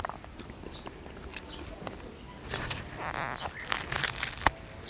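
Small birds chirping and whistling in the background, then from about halfway in a run of crackles and a few sharp clicks as bread is torn apart by hand.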